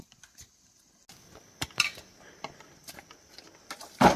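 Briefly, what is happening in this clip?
Footsteps scuffing on rock and brush rustling, with scattered clicks, over a faint high steady tone.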